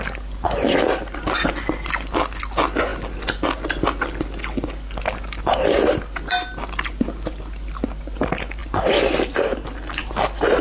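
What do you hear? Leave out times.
Close-miked eating.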